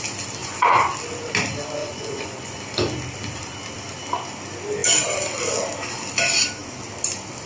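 Metal tongs tapping and scraping against a black frying pan while a paratha is handled. The sound is a handful of light, irregular clinks, the sharpest about half a second in.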